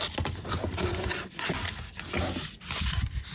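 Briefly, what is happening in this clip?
Hands handling a cardboard album box.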